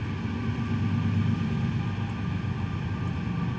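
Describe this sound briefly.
Lead GE diesel-electric locomotives of a freight train, an ES40DC and a CW44AH, running as they approach and pass, their low engine hum growing steadily louder.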